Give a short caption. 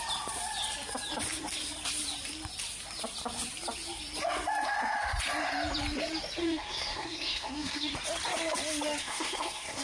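Aseel roosters clucking, with several longer crows.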